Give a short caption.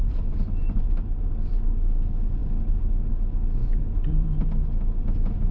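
Motorhome running at low speed, a steady low rumble of engine and road noise with a few light rattles.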